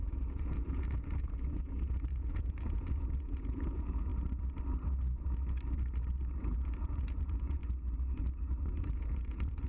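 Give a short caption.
Wind buffeting the microphone of a handlebar-mounted action camera, with tyre and trail rumble from a mountain bike riding a dirt jump trail.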